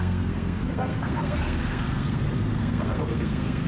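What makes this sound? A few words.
vehicle engine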